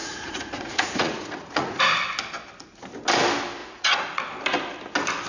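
Hard plastic scanner cover of an Epson XP-2100 printer being worked free of its two hinge pins: a few sharp plastic clicks and knocks, with short scraping slides about two and three seconds in.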